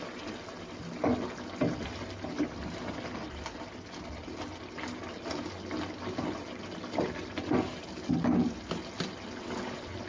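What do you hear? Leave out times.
Wooden spatula mashing boiled potato cubes in their cooking water in a metal pot: wet squelching and sloshing, with a few short knocks of the spatula against the pot.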